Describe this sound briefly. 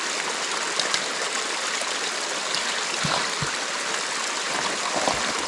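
Mountain stream running over rocks, a steady rush of water.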